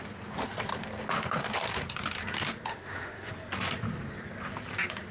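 Handling noise: an irregular run of sharp clicks and rustles as objects are picked up and moved close to the microphone.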